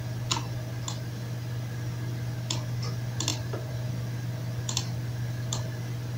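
Computer mouse button clicking: about nine short, sharp clicks at irregular intervals, some in quick pairs, over a faint steady low hum.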